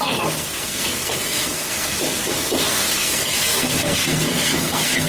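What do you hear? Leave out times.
Metal ladle stirring and scraping fried rice in a wok over a high gas flame, with a fast clatter of ladle strokes against the wok over steady sizzling.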